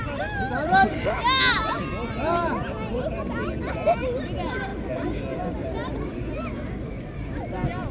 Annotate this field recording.
During a very sunny week-end, a lot of children playing in the kindergarden.